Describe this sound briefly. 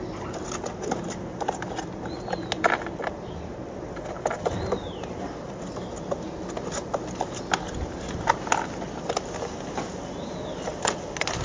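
White doves' feathers rustling and scratching as the adult preens its chick in the nest, with many scattered small clicks and a few faint, short, high bird chirps.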